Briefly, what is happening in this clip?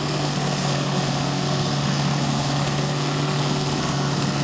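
Self-propelled forage harvester running under load while chopping standing maize, with the tractor hauling the trailer alongside: a constant machinery drone with a strong steady hum.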